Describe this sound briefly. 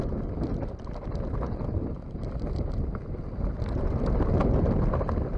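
Mountain bike descending a rocky, gravelly trail at speed: wind buffeting the microphone over a steady rumble of tyres on loose stones, with frequent clicks and knocks as the bike rattles over the rocks.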